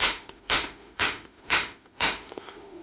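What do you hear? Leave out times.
Hand hammer striking red-hot steel on an anvil.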